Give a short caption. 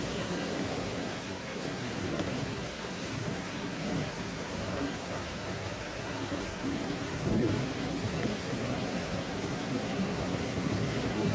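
Thunderstorm.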